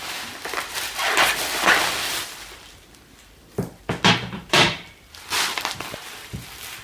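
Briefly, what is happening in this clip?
Unpacking sounds: a few light knocks and taps as a wooden box is handled.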